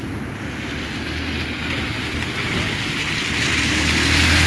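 Vehicle driving slowly on a wet, waterlogged road: a low engine rumble under the hiss of tyres and water. The noise grows louder toward the end.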